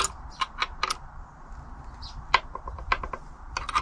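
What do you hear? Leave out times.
Small metal tools and parts clinking and clicking irregularly as they are handled and set down, a few clinks ringing briefly.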